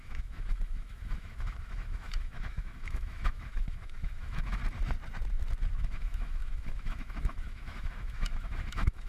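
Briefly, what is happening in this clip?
Mountain bike riding down a bumpy, rutted dirt singletrack, picked up by a camera on the rider or bike: a steady low rumble of tyres and wind with frequent irregular clicks and rattles as the bike hits bumps.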